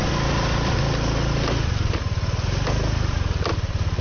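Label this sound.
surf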